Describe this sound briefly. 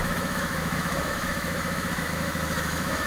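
Quad bike engine running at a steady, low speed.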